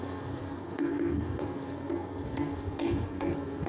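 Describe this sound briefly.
Wooden spatula stirring and scraping onions and ginger-garlic paste frying in oil in a pan, over a steady sizzle.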